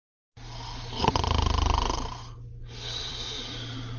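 A person snoring: two long, noisy breaths, the first louder and with a sharp click near its start, over a steady low hum.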